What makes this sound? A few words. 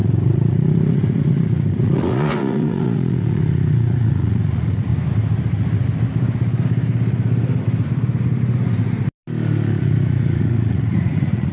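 scooter exhaust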